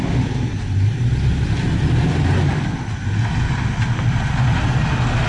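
Toyota Tacoma pickup's engine running at low speed as the truck drives slowly across a lawn, a steady low rumble.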